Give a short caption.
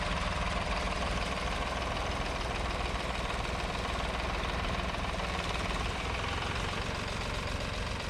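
Nuffield 10/42 tractor's 2.8-litre three-cylinder diesel engine running steadily under load as it pulls a plough through the soil, with a knocking diesel clatter.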